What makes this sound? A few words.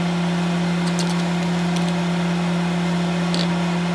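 appliance hum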